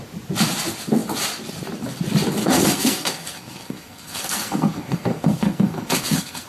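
Kittens' paws scampering and skidding on a wooden parquet floor: quick, irregular pattering and light thumps, loudest about two and a half seconds in.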